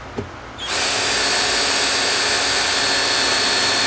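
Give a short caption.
A power tool runs in bursts.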